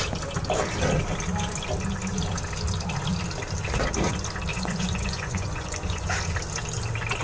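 Water draining out of a Whirlpool automatic washing machine through its drain valve, which the newly fitted drain motor has pulled open: a steady flow with drips, the sign that the drain fault is cured. A knock sounds right at the start and a lighter one about three and a half seconds in.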